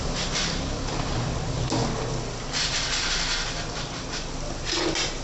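Hot oil sizzling as seedai dough fries in a kadai, with a wire-mesh skimmer clinking and scraping against the pan a few times, sharpest about one and a half seconds in and again around four and a half seconds in.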